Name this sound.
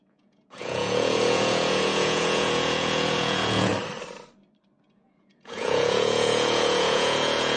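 electric knife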